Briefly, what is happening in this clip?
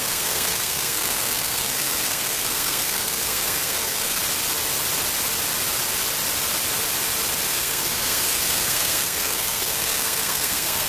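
Loud, steady hiss of static, strongest in the treble, with a faint steady tone underneath.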